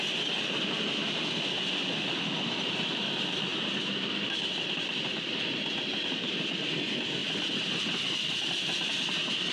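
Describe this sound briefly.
Freight cars, mostly tank cars, rolling past on the rails: a steady rumble of steel wheels with scattered sharp clicks from the wheels crossing rail joints. A steady high-pitched hiss runs through it.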